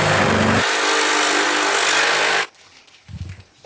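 Handheld power drill running steadily, then stopping abruptly a little under three seconds in.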